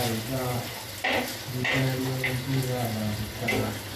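Lamb kavurma sizzling as it fries in sheep's tail fat, with a few sharp clicks.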